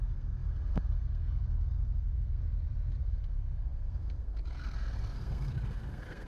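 The Beechcraft Bonanza's Continental IO-550-B flat-six engine idling with a low, steady rumble, heard from the cockpit, then shut down about five and a half seconds in, the sound dying away as the propeller winds down to a stop. A single sharp click about half a second in.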